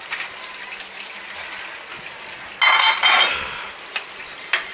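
Cubed green bell pepper tipped from a bowl into a pan of simmering potatoes: a short clatter of pieces and dish striking the pan about three seconds in, with a few light clicks before and after.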